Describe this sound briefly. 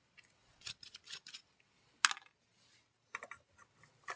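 Plastic toy fruit pieces, a plastic basket, and a toy cutting board and knife being handled and set down: scattered light plastic clicks and clatters.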